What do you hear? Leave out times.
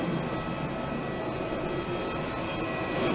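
Jet airliner noise: a steady rush with high, steady whining tones. The sound changes abruptly several times where the footage is cut.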